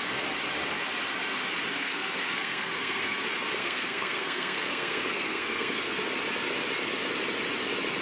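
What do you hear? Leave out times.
A sawmill band saw runs and rips a board lengthwise, giving a steady, loud noise of the blade cutting wood.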